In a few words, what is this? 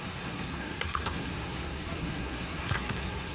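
mechanical keyboard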